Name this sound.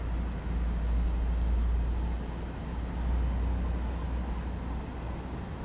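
freight train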